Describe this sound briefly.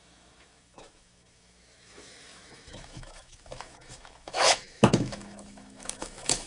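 Plastic shrink-wrap being torn off a sealed box of baseball cards.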